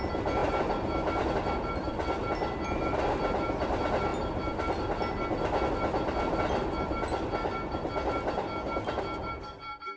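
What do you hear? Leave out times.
Passenger train passing at speed.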